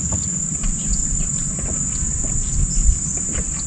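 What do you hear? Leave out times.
Insects singing in a steady, unbroken high-pitched drone, with faint scattered crinkles and ticks from a paper food wrapper being handled.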